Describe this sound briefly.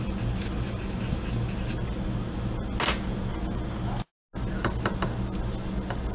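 Pencil writing on watercolour paper: faint scratching over a steady low hum.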